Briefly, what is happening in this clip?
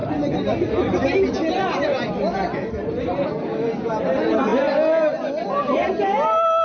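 Many people talking at once, their voices overlapping into a steady chatter, in a large room.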